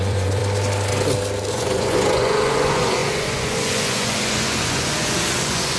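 Eurotech high-pressure washer running with a steady motor and pump hum. About three and a half seconds in, the loud hiss of the water jet spraying the floor joins it.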